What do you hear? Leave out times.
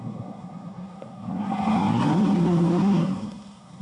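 Modified Jeep Wrangler's engine working on a steep rocky climb: running at a steady lower pitch between repeated revs.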